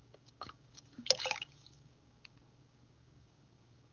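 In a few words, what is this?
measuring spoon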